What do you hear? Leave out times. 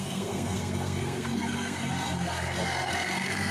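Mahindra 595 DI tractor's diesel engine running steadily under load as it pulls a rotavator through a flooded paddy field, the rotavator churning wet mud and water.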